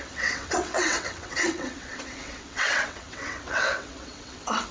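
A woman's short, effortful breaths and gasps, about six of them, as she strains to pull on and fasten a pair of too-small jeans shorts.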